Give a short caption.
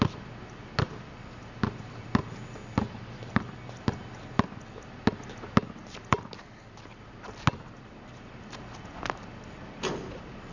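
A basketball dribbled on a concrete driveway.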